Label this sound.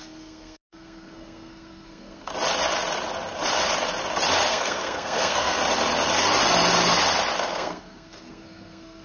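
RC car motor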